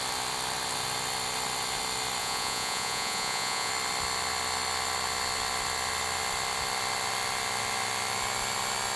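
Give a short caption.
DYK 2-28 rotary hammer drill running in hammer mode, boring a masonry bit into a block of stone. The motor and hammer action run steadily and loudly without a break.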